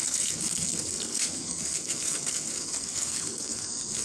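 Foil Pop-Tarts wrapper being torn open and crinkled by hand: irregular crackling, busiest in the first second and a half with one sharp rip, then softer crinkling.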